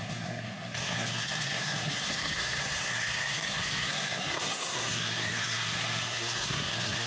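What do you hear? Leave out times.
Yanmar (Agritech 1155) compact tractor's diesel engine running steadily under load as it pulls a trenching implement through stony soil.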